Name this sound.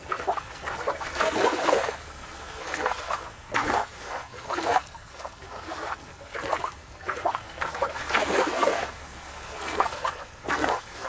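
water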